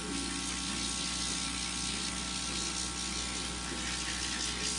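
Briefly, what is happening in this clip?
Airbrush spraying paint.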